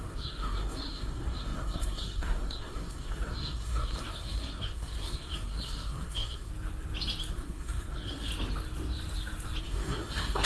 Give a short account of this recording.
On a farm yard in a cow shed. The sound of the animals moving in their boxes and the swallows inside the shed. At the end a whisteling boy crossing the yard. Knaphoscheid, Bauernhof, Kuhherde, Auf einem Bauernhof in einer Kuhscheune. Das Geräusch von den Tieren, die sich in ihren Stallboxen bewegen, und die Schwalben in der Scheune. Am Schluss ein Junge, der pfeifend den Hof überquert. Knaphoscheid, cour de ferme, étable à vaches, Dans l’étable à vaches d’une cour de ferme. Le bruit des animaux qui bougent dans leurs box et les hirondelles dans l’étable. A la fin, un garçon qui traverse la cour en sifflant. Project - Klangraum Our - topographic field recordings, sound objects and social ambiences